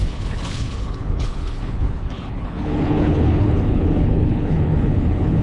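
Cotton stripper running while harvesting: a low rumble, with gusty rushing noise early on, which gets louder about halfway in as a steady hum joins it.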